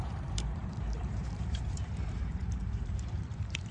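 Pruning snips clipping through small roots: a few faint, short snips over a steady low rumble.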